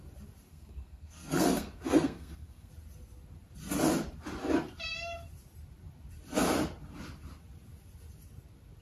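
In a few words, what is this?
litter scoop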